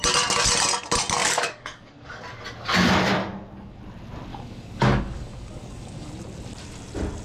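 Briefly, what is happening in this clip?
Kitchen clatter of dishes, pots and metal utensils clinking and knocking together.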